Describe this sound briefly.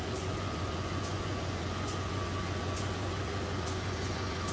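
Diesel engine of a CC 201 diesel-electric locomotive (GE U18C) running steadily close by, a loud even low drone.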